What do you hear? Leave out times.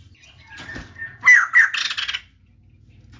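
Female white-crested laughingthrush giving harsh, chattering calls in bursts.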